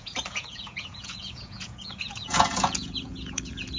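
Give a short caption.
Chickens clucking and cheeping throughout.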